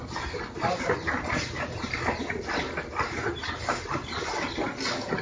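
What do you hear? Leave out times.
Milk squirting from a cow's teats into a steel pail as two people hand-milk from both sides at once.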